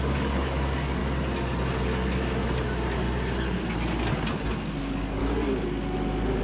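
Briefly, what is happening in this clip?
Yanmar compact tractor's diesel engine running steadily under load while pulling a hay rake.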